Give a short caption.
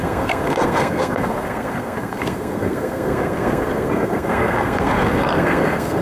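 Wind rushing and buffeting over the camera microphone in flight under a tandem paraglider, swelling and easing in gusts. Muffled voices and a few sharp clicks come through it.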